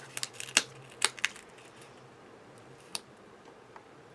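Light clicks and taps of cardstock being handled and pressed down by hand onto a card: several in the first second and a half, then one more about three seconds in.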